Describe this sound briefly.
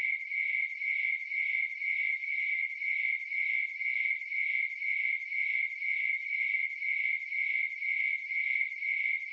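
Crickets chirping in a steady, evenly spaced rhythm that does not change.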